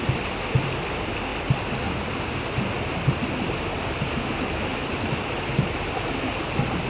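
Steady rushing noise like running water from an ambient soundtrack, with soft low thuds scattered irregularly through it.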